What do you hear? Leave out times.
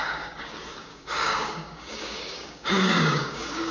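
A man gasping and breathing hard in mock distress.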